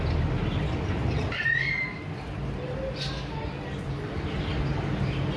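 A parakeet gives a short, loud squawk about one and a half seconds in, then a brief high chirp about a second later, over a steady low hum.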